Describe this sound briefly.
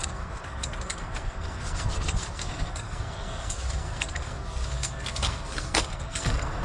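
Hands rubbing and scuffing the wrap covering down onto a car dashboard. The sound is steady, with many small sharp clicks and crinkles throughout.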